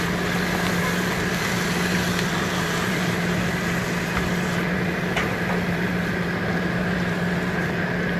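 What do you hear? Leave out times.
Chicken and chopped vegetables frying in a pan: a steady sizzle over a low, even hum.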